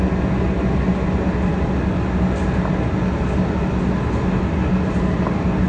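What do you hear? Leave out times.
City transit bus heard from inside the cabin while driving: a steady low engine and drivetrain hum over road noise.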